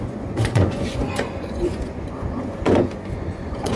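Two sharp knocks about two seconds apart as the circuit board and chassis of an opened CRT television are handled.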